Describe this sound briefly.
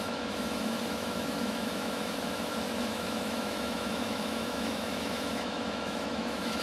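Paint spray booth extractor fan running with a steady hum, with the hiss of an airbrush spraying paint.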